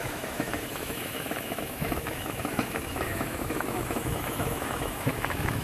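Mountain bike rolling over a gravel dirt trail: steady tyre crunch with many small clicks and rattles, and wind rumbling on the microphone.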